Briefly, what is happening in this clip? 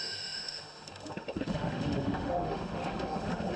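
Scuba diver breathing through a regulator underwater: a high hiss with each inhalation, about five in all, alternating with low bubbling from exhaled air.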